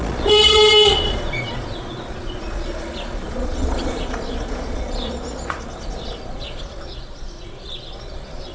Sound effects > Vehicles
Subject : A car honking in Gergueil Date YMD : 2025 04 27 17h03 Location : Gergueil France. Hardware : Zoom H5 stock XY capsule. Weather : Processing : Trimmed and Normalized in Audacity.